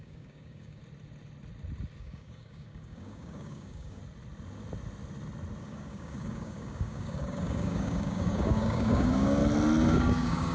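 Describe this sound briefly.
DA-200 four-cylinder boxer gas engine of a 40% scale Extra 330 LX radio-control plane running at high throttle on the takeoff run.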